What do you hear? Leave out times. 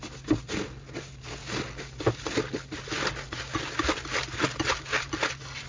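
Hands squeezing, poking and pressing slime, some of it mixed with foam beads.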